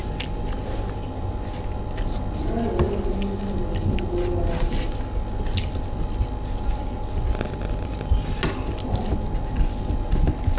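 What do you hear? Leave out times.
A person eating: chewing with scattered small wet clicks, over a steady background hum.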